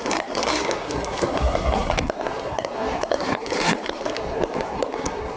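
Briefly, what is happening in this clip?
Aerial fireworks going off overhead.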